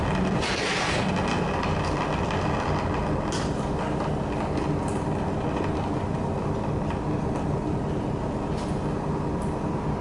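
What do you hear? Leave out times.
Hand work on a dirt bike engine during teardown: scattered sharp clicks and clinks of parts and bolts being handled and dropped into a metal drain pan.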